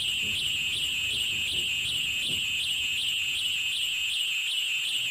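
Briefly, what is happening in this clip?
Experimental noise piece made from railroad recordings.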